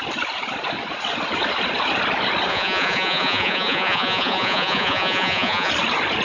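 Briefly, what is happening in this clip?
Fast-flowing woodland stream rushing over rocks and small cascades.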